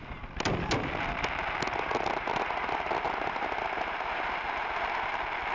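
Aerial fireworks shells bursting in a finale: a loud bang at the start and another about half a second in, then a run of sharp cracks, giving way to a dense, steady wash of sound.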